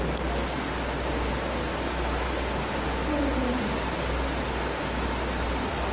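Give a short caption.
Steady, even hiss with a low hum underneath: the room noise of a crowded mosque prayer hall while the congregation is silent between recitations.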